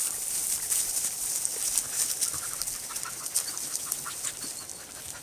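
Norwegian Elkhounds shuffling close around a seated person in dry grass, panting, with many quick light clicks and rustles over a steady high hiss.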